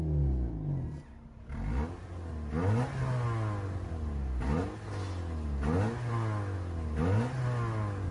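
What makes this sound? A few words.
car exhaust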